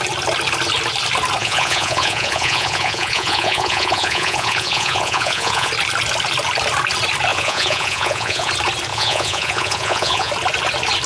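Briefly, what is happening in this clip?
Water trickling and splashing steadily into a small garden pond, a constant fizzy patter of falling water.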